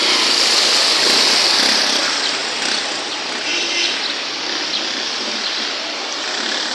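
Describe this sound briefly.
Muddy floodwater rushing along a flooded street: a steady, loud rushing hiss.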